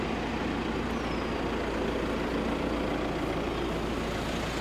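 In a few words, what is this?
van engine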